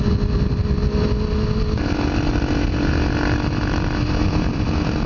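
A Suzuki GSX-R 600 inline-four sport bike running at road speed, heard from the rider's seat under heavy wind noise on the microphone. Its steady engine note steps down in pitch suddenly about two seconds in.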